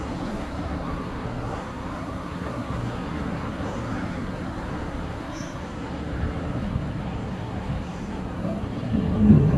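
Low, steady rumble of city background noise with a few faint, short high chirps, then thunder rumbling in and growing loud about nine and a half seconds in.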